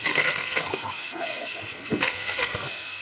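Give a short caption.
Automatic triangle nylon tea bag packing machine running its cycle.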